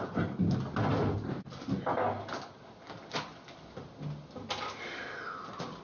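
A stepladder knocking and clattering as it is lifted and set down aside, a series of sharp knocks with the loudest about a second in. It is followed by footsteps and lighter knocks, with a short sliding scrape about four and a half seconds in.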